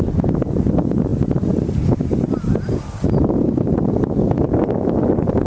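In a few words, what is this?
wind noise, horse hooves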